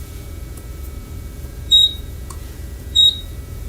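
ProtoTRAK RMX CNC control beeping as its keys are pressed: two short high beeps, a little over a second apart, the first about halfway through.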